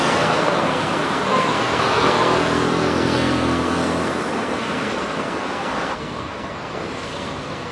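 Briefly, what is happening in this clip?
Road traffic on a busy city street.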